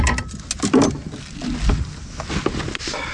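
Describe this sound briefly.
Irregular knocks, clicks and thumps of fishing gear and a freshly caught halibut being handled on a plastic fishing kayak, with a metal clip clinking now and then.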